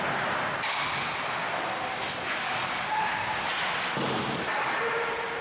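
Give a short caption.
Ice hockey play in a rink: about five sharp knocks and thuds from puck, sticks and the boards over a steady noisy background.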